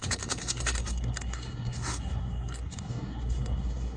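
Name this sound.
packet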